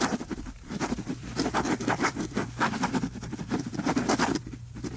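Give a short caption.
Pen nib scratching across paper in quick handwritten strokes, as when writing a signature, over a low steady hum.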